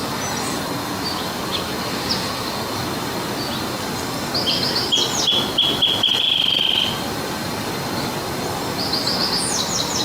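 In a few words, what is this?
bird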